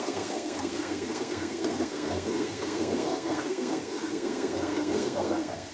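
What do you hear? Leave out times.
Onion and spice masala sizzling and spluttering hard in hot oil in an aluminium pressure cooker as it is stirred with a metal slotted spoon.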